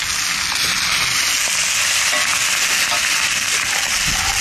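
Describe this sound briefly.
White bass fillets frying, a steady sizzle with scattered small pops and crackles.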